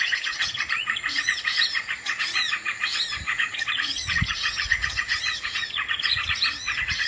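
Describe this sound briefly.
Many small songbirds chirping and twittering densely and without pause.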